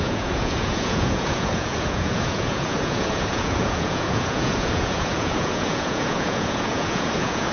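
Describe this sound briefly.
Class III whitewater rushing and splashing steadily around the bow of an inflatable raft as it runs the rapid.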